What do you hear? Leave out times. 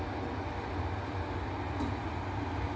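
Two FS E652 electric locomotives hauling a container freight train past, a steady rolling rumble of wheels on the rails with a few faint clicks.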